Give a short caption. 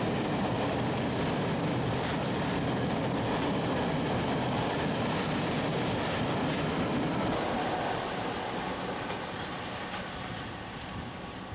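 Electric passenger train of coaches with a driving trailer and an electric locomotive passing close by, its wheels running on the rails.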